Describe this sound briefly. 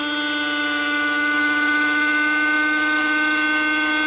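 JR Venture 30 radio-controlled helicopter with an OS 46 two-stroke glow engine, running steadily in flight with a high-pitched engine and rotor whine.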